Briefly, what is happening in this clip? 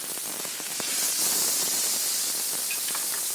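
Pork belly sizzling and spitting on a hot ridged grill pan as it is turned with metal tongs.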